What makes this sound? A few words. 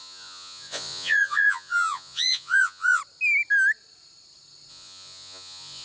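laughingthrush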